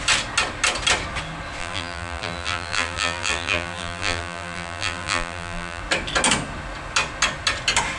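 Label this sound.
welding electrode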